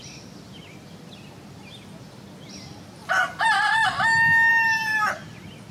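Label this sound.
rooster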